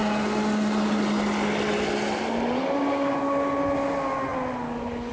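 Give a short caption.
Thunder Tiger Desperado 48-inch electric RC catamaran running on the water.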